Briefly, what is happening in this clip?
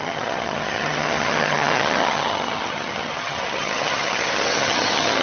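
Two road vehicles passing close by one after the other, their tyre and engine noise swelling and fading.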